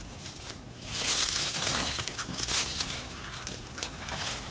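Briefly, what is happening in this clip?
Leaves and branches of a plum tree rustling in uneven bursts as a person climbs up through it, with a few sharp clicks from twigs and bark.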